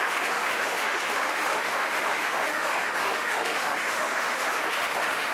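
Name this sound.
applause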